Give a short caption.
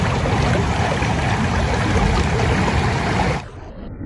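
Shallow, fast stream rushing over stones as a steady, even rush.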